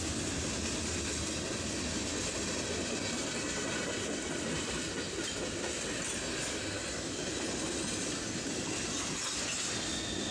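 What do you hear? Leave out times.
Freight train of tank cars and boxcars rolling past close by: a steady, heavy rumble of wheels on the rails.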